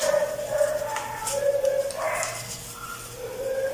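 A dog whining in the background in a few drawn-out, thin high notes with quieter gaps between them.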